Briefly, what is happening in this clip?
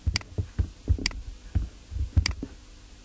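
Computer mouse clicking.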